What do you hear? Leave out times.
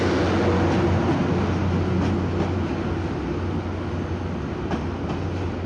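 EF81 electric locomotive hauling a rake of 12-series passenger coaches past at close range.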